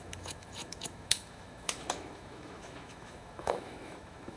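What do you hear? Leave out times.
Haircutting shears snipping through wet hair, cutting a straight line: single snips and short runs of quick snips with quiet gaps between.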